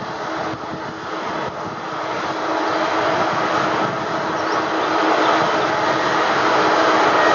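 Steady rumble of rail traffic with a constant low hum, growing louder in the second half of the clip.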